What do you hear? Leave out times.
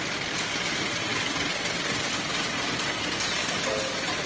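Automatic paper-straw group wrapping machine running, a steady mechanical clatter and hum.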